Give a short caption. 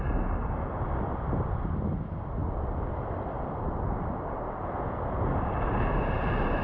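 Wind rumbling on the microphone over surf.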